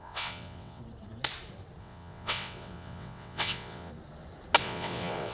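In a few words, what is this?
cracks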